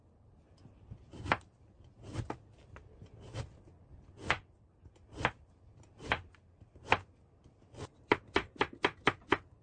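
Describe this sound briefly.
Kitchen knife slicing a squash on a bamboo cutting board, each cut ending in a sharp knock of the blade on the board.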